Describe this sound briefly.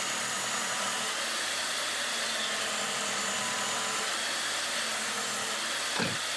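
Handheld belt sander clamped upside down as a bench sander, running steadily with a high motor whine while pieces of pallet slat are pressed onto the belt.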